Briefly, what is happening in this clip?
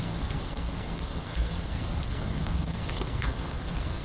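Small precision screwdriver turning tiny screws out of the plastic base of a PowerUp 4.0 control unit: faint scattered clicks and scrapes.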